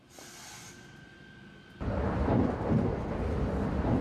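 Passenger train sound: first a faint hiss with a thin steady whine, then about halfway through a sudden change to the loud, steady rumble of the train running, as heard from inside the carriage.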